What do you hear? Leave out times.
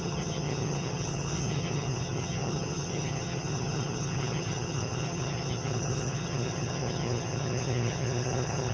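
Chorus of night insects trilling steadily in a high, continuous pulsing drone.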